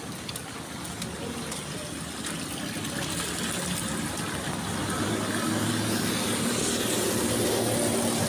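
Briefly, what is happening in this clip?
A motor vehicle's engine running close by, over a steady outdoor hiss.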